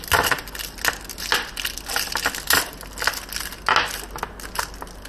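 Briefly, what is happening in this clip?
Plastic wrapping on a pack of AA batteries crinkling and tearing as it is opened, with scattered sharp clicks of the metal-jacketed batteries knocking together and on the tabletop.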